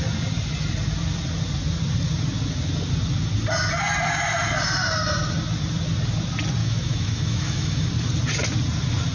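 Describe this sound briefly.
Steady low outdoor rumble.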